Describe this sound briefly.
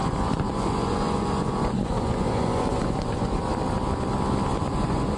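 Motorcycle engine running steadily while under way.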